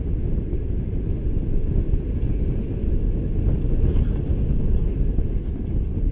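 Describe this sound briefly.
Wind buffeting the microphone of an action camera carried through the air on a tandem paraglider: a steady, loud low rumble that swells and eases.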